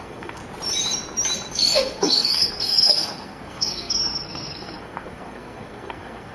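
Rhodesian Ridgeback whining, excited by the smell of ground beef cooking: a quick run of high-pitched whines, then one longer whine about three and a half seconds in.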